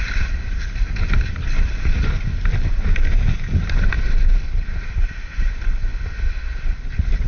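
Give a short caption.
Wind and movement buffeting a body-mounted GoPro Hero3's microphone while skiing over snow: an uneven low rumble with a hiss that swells and fades.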